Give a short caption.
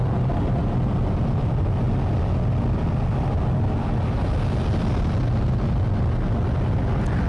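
Steady, loud, deep drone of a car's engine and tyres heard inside the moving car's cabin.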